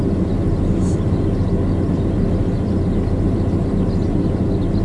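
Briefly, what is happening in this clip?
Steady low hum of an idling engine.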